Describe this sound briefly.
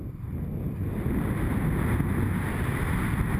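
Wind rushing over a GoPro camera's microphone during a fast ski descent, with the skis hissing over the snow.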